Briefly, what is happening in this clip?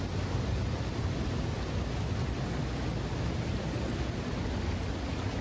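Steady loud rushing of water from a waterfall and its stream, an even hiss-and-roar that does not change.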